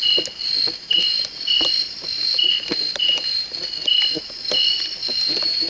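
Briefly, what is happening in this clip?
Night insects calling in chorus. One keeps up a steady high-pitched trill.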